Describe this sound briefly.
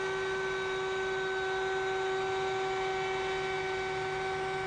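Bosch router with a 1/4-inch roundover bit running at full speed, a steady high whine with rough cutting noise as the bit rounds over the edge of a plywood rail.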